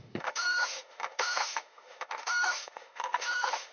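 Cordless electric screwdriver backing out board screws in about four short bursts, each a half-second motor whine that stops abruptly, with small clicks between.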